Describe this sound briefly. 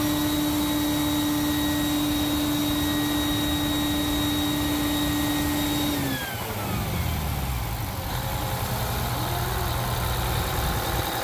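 Detroit Diesel 8V-92 two-stroke V8 diesel held at high revs with a steady high whine.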